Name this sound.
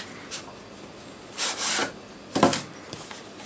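plastic wrap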